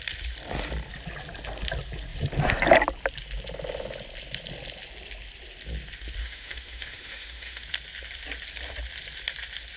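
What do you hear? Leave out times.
Muffled underwater sound from a diver's camera.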